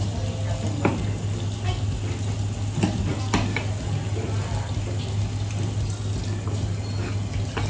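Tap water running steadily into a sink over a low hum, with a few sharp knocks, about four, scattered through it.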